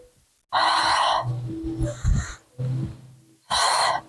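A woman breathing hard with effort during crunch-style reaches: a loud breath out about a second in and another near the end, with fainter breathing between.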